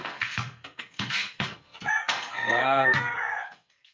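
A basketball bouncing a few times on a concrete floor, then a rooster crowing about two seconds in: one long call that rises and falls in pitch, the loudest sound here.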